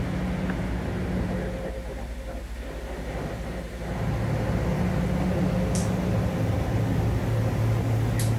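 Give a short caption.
Fast crew boat under way at sea: its engines give a steady low drone.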